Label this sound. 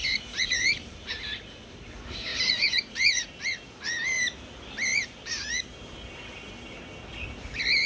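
cockatiel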